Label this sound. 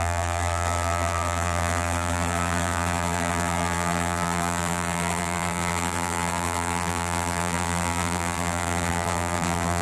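tractor engine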